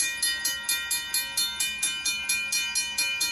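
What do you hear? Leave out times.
Railroad crossing bells ringing steadily in an even, repeating strike, while an approaching Amtrak Texas Eagle passenger train adds a low rumble.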